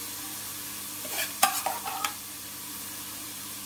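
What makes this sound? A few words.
spatula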